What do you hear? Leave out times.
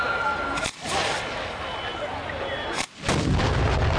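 Batteria alla bolognese: a ground-level chain of firecrackers and bombs going off in a dense, continuous crackle.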